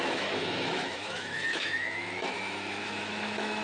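Motor of an electric juicing appliance running at high speed while making carrot and pomegranate juice. Its pitch rises about a second in, and three sharp knocks break through the hum.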